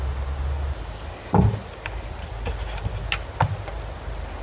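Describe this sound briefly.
Knocks and clicks of metal engine-mount parts being handled and set down on cardboard.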